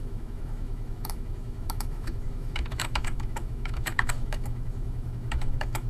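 Typing on a computer keyboard: irregular keystrokes in short clusters as an IP address is entered, over a low steady hum.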